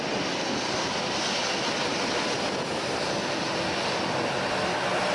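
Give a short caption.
Airbus A319's two CFM56-5A5 turbofan engines running at taxi power as the airliner taxis past: a steady rush with a thin high whine on top.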